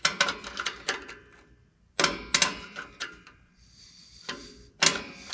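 Star-wheel adjuster of a rear drum brake being turned with a brake adjusting tool through the backing plate, clicking in short bursts of several quick clicks, about four bursts. The shoes are being spread out toward a slight drag on the drum.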